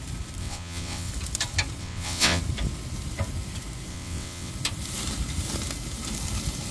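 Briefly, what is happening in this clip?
Steaks sizzling on the grate over a flaming charcoal fire: a steady sizzle and crackle with scattered sharp pops and clicks.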